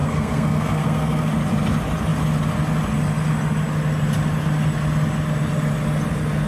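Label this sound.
combine harvester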